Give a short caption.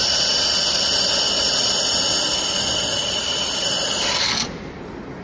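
Handheld fiber laser welder running as it welds a seam in metal plate: a steady hiss with a high whine.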